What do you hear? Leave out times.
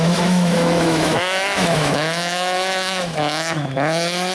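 Rally car engines at full throttle on a gravel stage, one car after another. The first engine revs hard with several quick lifts and gear changes.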